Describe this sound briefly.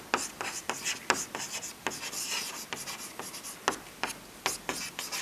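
Chalk writing on a chalkboard: a run of short, scratchy taps and strokes as a word is written out.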